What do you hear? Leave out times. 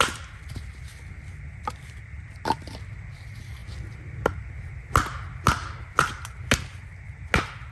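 A wooden baton striking the back of a small hatchet set into a stick, splitting kindling.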